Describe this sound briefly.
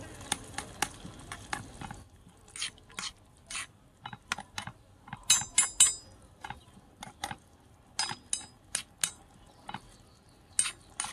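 A small metal spoon stirs soup in a tiny wok, giving many light clinks and taps against the pan, some of them ringing. After a single dull thump, the curry simmers with a steady low bubbling.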